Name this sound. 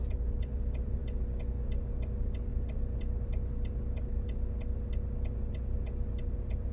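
turn signal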